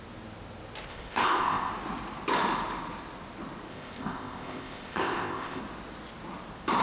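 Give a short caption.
Tennis rally.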